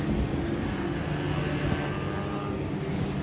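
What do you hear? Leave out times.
Several Reliant Robin three-wheeler banger cars racing, their small four-cylinder engines revving up and down at different pitches as they lap.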